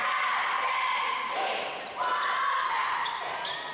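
Youth basketball game in an echoing gymnasium: players and spectators calling out over one another while the ball is passed and dribbled on the court.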